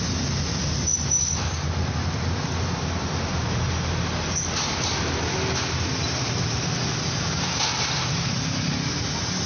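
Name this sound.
traffic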